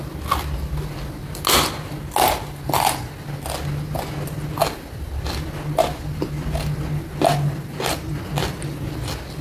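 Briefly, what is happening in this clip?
A person biting and chewing crunchy raw food close to the microphone.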